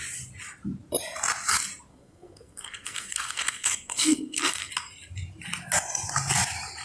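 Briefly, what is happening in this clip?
Cardboard jigsaw puzzle pieces being slid across a paper sheet, picked up and pressed into place: irregular scraping and rustling with light clicks.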